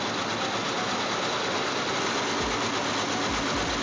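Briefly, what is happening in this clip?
Multi-head computerized quilting machine running at speed, its long row of needle heads stitching together in a loud, steady mechanical din.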